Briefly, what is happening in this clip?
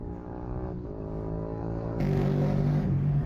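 A motor vehicle's engine running and accelerating.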